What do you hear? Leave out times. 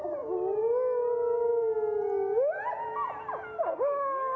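Wolf pack howling: red wolves joined by gray wolves.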